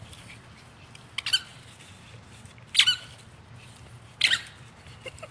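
Cavalier King Charles Spaniel puppy giving three short, high-pitched yips while playing, about a second and a half apart.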